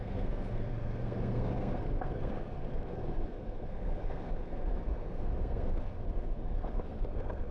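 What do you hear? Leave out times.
Kawasaki Versys 650 parallel-twin engine running steadily while riding a dirt road, its note shifting up and down a little with the throttle, heard from an on-board camera with wind rushing over the microphone. A few brief sharp knocks come through from the rough ride.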